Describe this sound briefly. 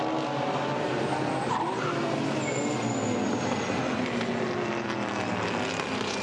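Several historic GT race cars, among them the Ford V8-engined TVR Griffith 400, passing at racing speed, their engines revving up and down through gear changes as one car follows another.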